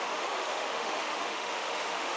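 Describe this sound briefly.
Steady rush of whitewater churning through a standing wave and hole in a concrete whitewater channel, an even, unbroken noise of turbulent water.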